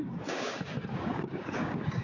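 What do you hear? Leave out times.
Many fireworks and firecrackers going off at once: a dense, continuous crackle of pops and bangs, with people's voices mixed in.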